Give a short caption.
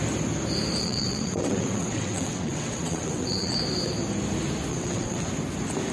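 Insects trilling.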